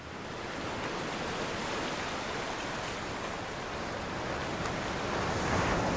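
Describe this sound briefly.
A steady rushing noise, like surf or static, spread evenly from low to high pitch.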